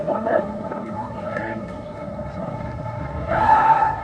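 Players and spectators calling out at a baseball game, with one loud drawn-out shout near the end, over a steady low hum.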